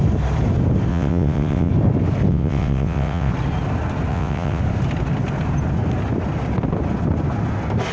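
Dune buggy driving along, its engine running steadily under a rush of wind buffeting the microphone.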